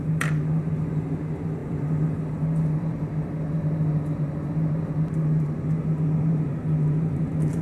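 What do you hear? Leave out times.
Wooden spatula stirring food in a frying pan.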